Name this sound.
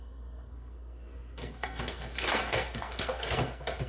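bag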